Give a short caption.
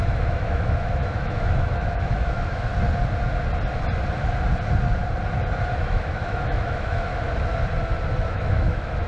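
Electric skateboard with direct-drive motors cruising at speed: a steady whine from the motors that slowly drops in pitch, over a constant low rumble of wheels on pavement and wind.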